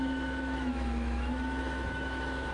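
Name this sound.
truck engine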